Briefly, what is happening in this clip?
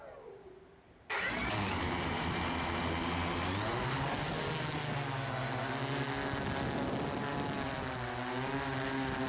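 DJI S800 hexacopter's brushless motors and 15-inch propellers.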